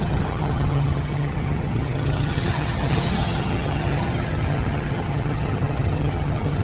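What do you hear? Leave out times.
City street traffic: vehicle engines idling and passing, making a steady low rumble with road noise.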